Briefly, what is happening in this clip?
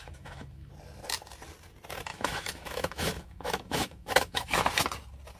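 Scissors cutting paper.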